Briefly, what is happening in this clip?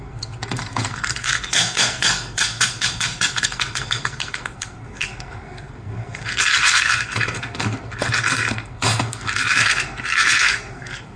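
Small plastic toy flip phone being handled.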